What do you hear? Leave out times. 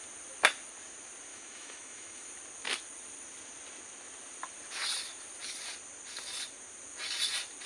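Steady high chirring of insects.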